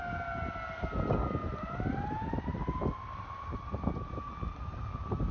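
Fire department aerial ladder truck's siren wailing, heard from a distance during a code 3 emergency response. The pitch slides down, rises again about one and a half seconds in, holds high, then slowly falls toward the end, over a low rumble.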